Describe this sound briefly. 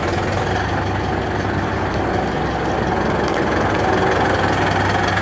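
Truck engine idling steadily, with a few sharp clicks and knocks from the cab as the operator climbs in and works the controls.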